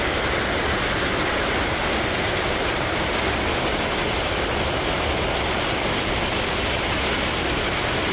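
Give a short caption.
Water rushing steadily down a concrete canal over a small weir.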